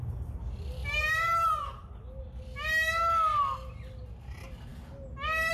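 Peacock (Indian peafowl) calling three times, loud wailing calls about a second long each that rise and then fall in pitch, roughly two seconds apart.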